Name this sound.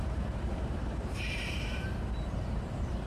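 diesel train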